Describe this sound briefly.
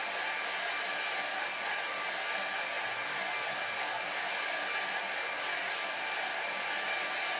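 Handheld hair dryer running steadily: a loud even rush of air with a constant motor whine.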